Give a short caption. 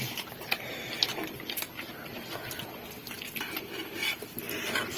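Scattered light clinks and scrapes of small utensils against stainless steel bowls during a meal.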